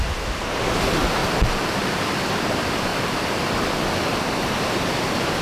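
Mountain stream rushing over boulders in white-water rapids, a loud, steady rush of water.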